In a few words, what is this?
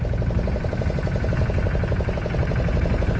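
boat engine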